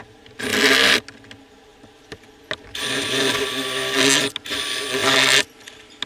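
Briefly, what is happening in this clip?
Cordless drill running in repeated stop-start bursts, a buzzing whine with a scraping edge as the bit bores through the plastic lid of a rooftop cargo case.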